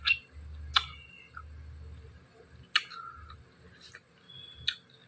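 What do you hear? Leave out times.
Close-miked eating sounds: irregular wet clicks and smacks of chewing and lips as someone eats dry-fried pork with cucumber and chilli, with a faint low hum underneath.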